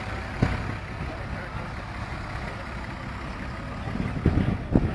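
Ford tractor's diesel engine running steadily at idle. A few short low thumps sound about half a second in and again near the end.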